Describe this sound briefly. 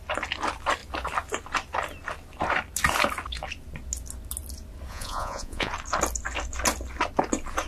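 Close-miked wet chewing and mouth smacking while eating seafood: a steady run of quick, sharp, wet clicks.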